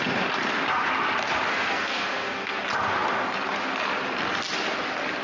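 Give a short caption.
Ice hockey warmup: skate blades scraping the ice, sticks and pucks clacking, and scattered sharp knocks of pucks against the boards over a steady rink din.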